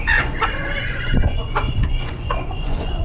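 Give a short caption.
Chickens clucking.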